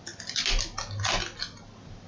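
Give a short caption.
Trading cards being handled and set down onto a stack: irregular short rustles and slaps of card stock.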